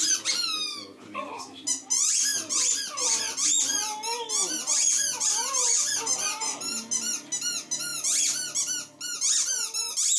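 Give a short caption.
Pet dog howling and whining in wavering, drawn-out cries, with many rapid high-pitched squeaks.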